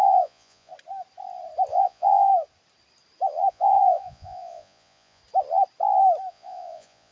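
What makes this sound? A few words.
dove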